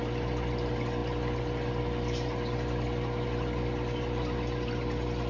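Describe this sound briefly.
Aquarium sponge filter bubbling steadily as air streams up its lift tube, over a constant hum.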